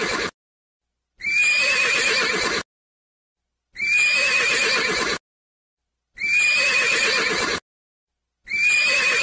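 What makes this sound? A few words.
dog, horse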